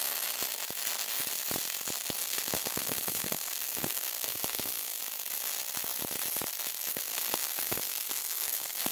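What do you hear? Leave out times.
MIG welding arc from a Hitbox Multimig 200 Syn in spray transfer at about 21 volts.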